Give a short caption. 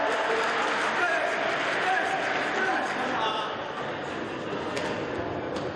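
Indoor futsal match in a sports hall: many voices shouting over one another, with thuds of the ball being kicked and bouncing.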